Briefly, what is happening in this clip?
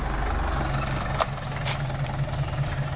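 Truck engine idling with a steady low hum, with several sharp knocks as heavy oil palm fruit bunches are spiked and heaved up into the truck's wooden cargo bed.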